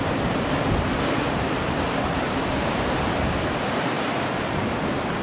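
Sea surf washing steadily in around rocks and over sand, a continuous rush of breaking water.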